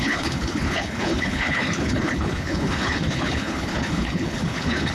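Freight train of trash cars rolling past at a distance: a low, steady rumble with scattered light clicks.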